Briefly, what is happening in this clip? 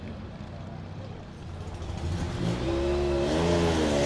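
Singer DLS Turbo's straight-piped twin-turbo 3.8-litre flat-six revving hard, the pitch climbing and dropping again and again through gear changes as the car drives past.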